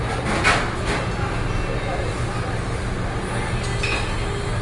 Beitou, Taipei - In the restaurant
In the restaurant, Sony PCM D50 + Soundman OKM II